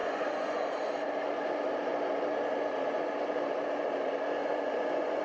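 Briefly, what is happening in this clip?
Radio-controlled hydraulic excavator's pump and motors whirring steadily, the pitch dipping and rising again and again as the boom and bucket are worked through heavy mud.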